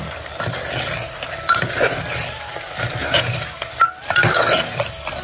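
Steel spoon stirring mutton pieces through masala in an aluminium pressure cooker, the meat sizzling as it fries, with several sharp clinks of the spoon against the pot.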